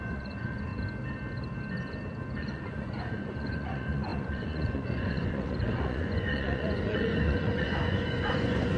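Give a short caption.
A distant railroad crossing bell ringing in a steady, rapid rhythm.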